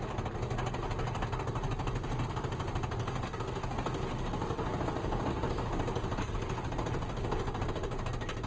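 Mine-train roller coaster climbing a lift hill: the lift chain and anti-rollback make a rapid, steady clatter under the cars.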